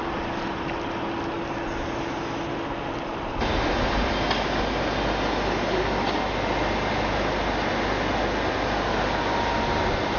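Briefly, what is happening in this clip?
City street traffic: buses and cars running, heard as a steady wash of engine and road noise with a steady hum underneath.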